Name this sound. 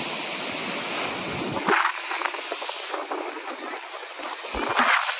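ocean waves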